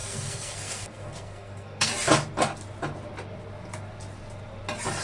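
A metal ladle stirring grated potato and onions in water in a kadai, knocking and scraping against the pan in a cluster about one and a half seconds in and again near the end, over a steady low hum.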